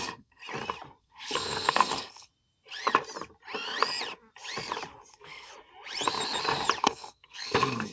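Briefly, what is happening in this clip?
Axial SCX24 micro crawler's small electric motor and gear drivetrain whining in many short throttle bursts, its pitch rising and falling, with short gaps between them. The loudest burst comes late, with a low thud as the crawler works the rocks.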